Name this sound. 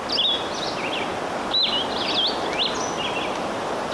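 bird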